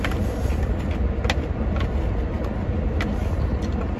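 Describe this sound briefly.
Steady low hum in a car cabin, with scattered light clicks and crunches as someone eats a salad with a plastic spoon from a plastic container and chews the lettuce.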